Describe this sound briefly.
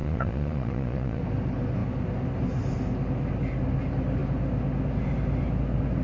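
Steady engine drone and road rumble of a tractor-trailer truck, heard from inside its cab while cruising along a highway.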